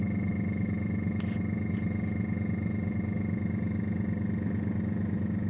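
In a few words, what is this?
vacuum pump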